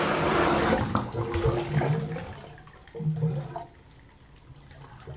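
Plumber's Hero air-pressure drain opener fired into a clogged bathtub drain under water: a sudden burst, then water churning and gurgling that dies down over a couple of seconds, with a second surge of gurgling a little after two and a half seconds in.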